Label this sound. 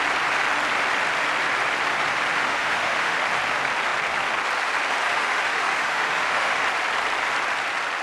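audience applause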